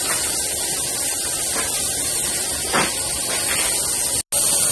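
Steady high-pitched background hiss, with a faint short knock about three seconds in and a brief drop to silence about four and a half seconds in.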